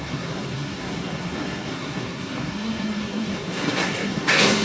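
Steady low hum in the kitchen. Near the end comes a short, loud burst of metal scraping: a spoon stirring potatoes in an aluminium pot.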